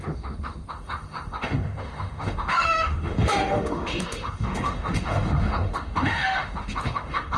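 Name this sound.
chicken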